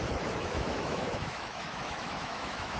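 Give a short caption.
Muddy flood water from heavy rain rushing and pouring over stepped rock ledges in a wadi: a steady, dense rush of falling water.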